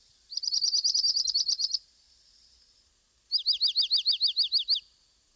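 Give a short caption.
Dark-eyed junco singing.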